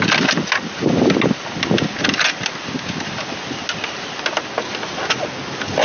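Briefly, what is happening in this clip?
A metal screwdriver working on the fittings of a plastic car air-filter box, making scattered clicks, ticks and scrapes.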